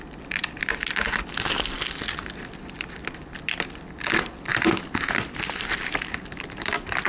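Clear plastic wrapping film crinkling and tearing as hands pick at it and pull it off a wrapped instrument. Irregular crackles, with the loudest sharp rips around the middle and near the end.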